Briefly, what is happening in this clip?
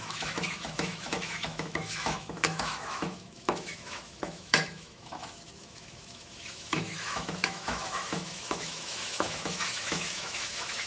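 Wooden spatula stirring and scraping a thick spice paste around a non-stick kadai while it sizzles in mustard oil. This is the masala being fried down (kosha) until the oil separates. The scrapes come irregularly over the sizzle.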